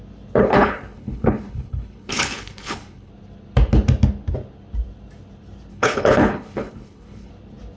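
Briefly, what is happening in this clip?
Wooden rolling pin working a ball of Linzer dough on a floured wooden worktop.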